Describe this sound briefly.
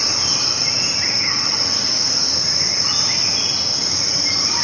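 Dense, steady insect chorus of a South Indian forest in the morning: a continuous high shrill drone with no pauses, with faint short bird calls scattered through it.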